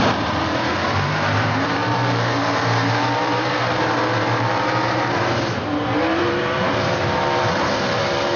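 Two Holden Torana drag cars doing burnouts, their engines held at high, steady revs while the rear tyres spin. The revs dip and climb again about five and a half seconds in.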